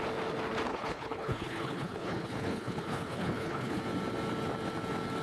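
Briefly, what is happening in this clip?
Johnson 15 hp outboard motor driving an aluminum jon boat at speed.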